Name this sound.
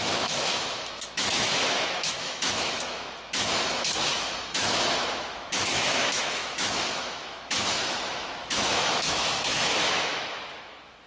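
pistol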